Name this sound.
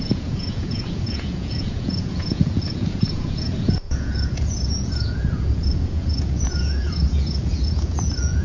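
insect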